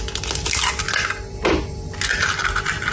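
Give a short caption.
An egg being cracked into a stainless steel mixer bowl of flour: light crackling of the eggshell as it is broken open.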